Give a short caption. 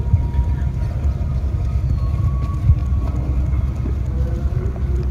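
Horse hooves on sand arena footing, over a steady low rumble, with two sharper knocks.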